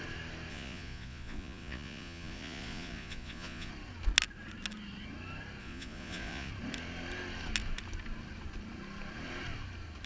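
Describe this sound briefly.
Off-road vehicle engine running and revving up and down over and over, with a few sharp knocks along the way.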